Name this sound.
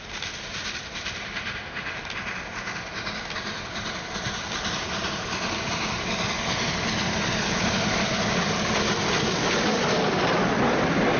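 steam train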